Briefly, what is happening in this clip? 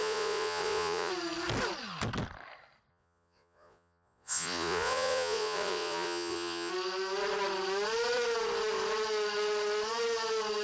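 ZMR250 quadcopter's brushless motors and propellers whining, the pitch wavering with throttle.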